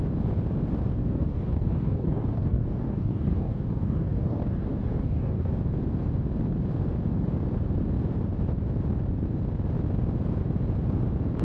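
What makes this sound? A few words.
wind noise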